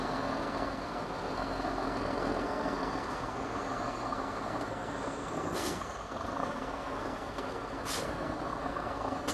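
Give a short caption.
Tatra 8x8 trial truck's diesel engine running under load as the truck crawls over rough ground, with several short sharp air hisses typical of air brakes releasing.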